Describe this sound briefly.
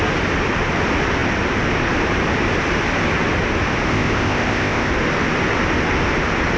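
Swollen, muddy river in flood rushing through rapids over boulders: a loud, steady rush of churning water with no let-up.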